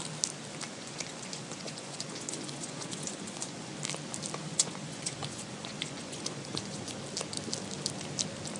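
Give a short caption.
A cat licking and chewing wet canned tuna.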